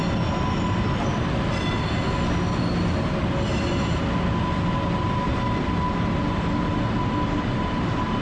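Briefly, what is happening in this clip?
MBTA Green Line Type 7 and Type 8 light-rail cars moving through an underground station. The cars give a steady, loud rumble.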